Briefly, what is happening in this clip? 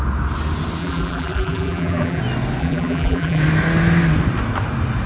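Sydney Trains M-set Millennium electric train moving off, its traction motors whining and rising in pitch in steps, over a low rumble.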